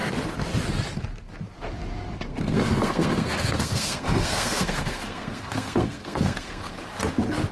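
Polystyrene foam packing scraping and rubbing against a cardboard box as it is worked loose and lifted out, with a few short sharp knocks in the second half.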